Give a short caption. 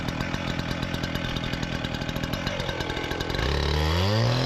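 Stihl two-stroke cut-off saw revving up and cutting through PVC drain pipe, its pitch sagging slightly as the wheel bites.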